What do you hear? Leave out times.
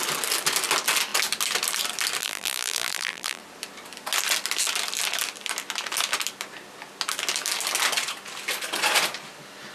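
Clear plastic bags of model-kit runners crinkling as they are handled and lifted out of the box, in irregular bursts with short pauses between them.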